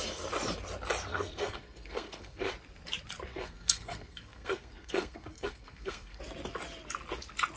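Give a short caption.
Close-up eating sounds: crisp crunching bites into raw bell pepper and chewing of goat meat with rice, many short crunches at an uneven pace.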